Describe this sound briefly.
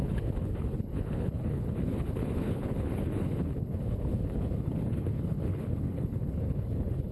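Wind buffeting the microphone of a camera mounted on a hang glider's wing: a steady, loud low rumble as the glider launches and flies.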